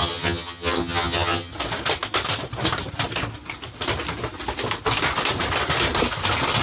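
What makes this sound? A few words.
rain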